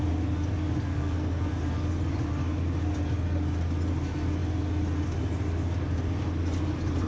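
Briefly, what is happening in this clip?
New Holland tractor's diesel engine running at a steady working speed, heard from inside the cab, while it works a field with a mounted fertiliser spreader. It is a constant low drone with a steady higher hum over it and no change in engine speed.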